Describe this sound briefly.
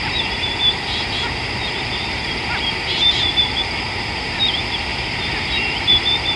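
Wild birds calling in short, scattered chirps and twitters over a steady high-pitched hum and a low background hiss.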